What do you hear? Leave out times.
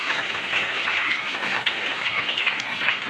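Crowd of students and staff applauding, many hands clapping.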